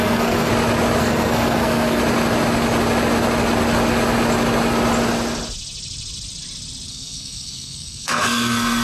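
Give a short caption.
Outdoor air-conditioner condensing units running with a steady compressor hum and fan noise. After a short quieter gap, a Goodman condenser starts with a sharp click.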